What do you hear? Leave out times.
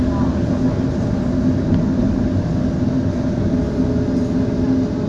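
Interior running noise of an HTM GTL8 articulated tram under way: a steady rumble of wheels on rail with a constant motor hum.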